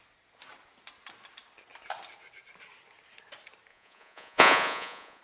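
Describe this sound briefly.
An interior door opening with a low thump.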